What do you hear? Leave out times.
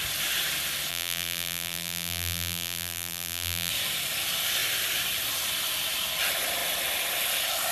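Water spraying from a pistol-grip hose nozzle onto a plastic toy truck and wet concrete.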